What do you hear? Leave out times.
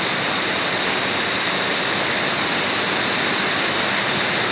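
Steady background hiss with a slightly brighter high-pitched band and no distinct events: the recording's noise floor while nobody speaks.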